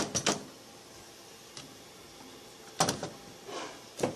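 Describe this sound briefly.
Scattered metal clicks, knocks and clatter from hands working over the steel chassis of a vacuum-tube military frequency meter during teardown: tube shield cans and panel hardware being handled. The clatter comes as separate sharp clicks.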